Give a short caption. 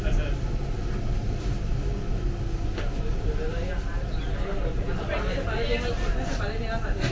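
London Underground Central line train (1992 stock) heard from inside the carriage, running slowly into a station and coming to a stand with a steady low rumble.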